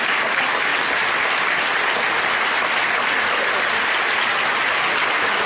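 Audience applauding steadily: dense, sustained clapping.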